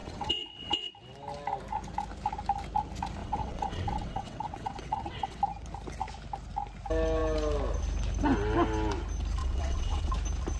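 A herd of cattle walking past, with a bell on one animal clinking in a quick, even rhythm for the first half and cattle mooing several times, twice in a row about six and a half seconds in. A steady low rumble sets in at the same point.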